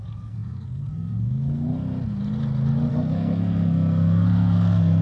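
Off-road race vehicle's engine approaching at speed, growing steadily louder as it nears, with a brief drop in pitch about two seconds in like a gear change.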